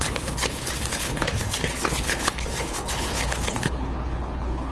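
Pancake batter being stirred in a bowl: a quick, steady run of clicks from the utensil against the bowl that stops about four seconds in.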